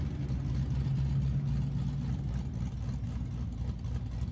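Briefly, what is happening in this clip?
Car engine running at low revs, a steady deep rumble.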